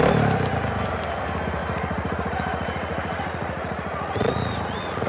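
Dirt bike engine revving up, running at a steady pulsing speed, then revving again near the end.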